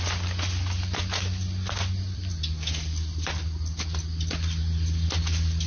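Digging tool striking repeatedly into soil and roots while digging out a banana sucker: sharp chops about every half second to second, over a steady low hum.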